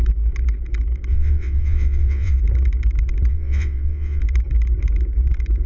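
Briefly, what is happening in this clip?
Cyclocross bike ridden over bumpy grass and dirt, heard from a camera on the handlebars: a constant deep rumble of wind and tyres on the microphone, with many small clicks and rattles from the bike.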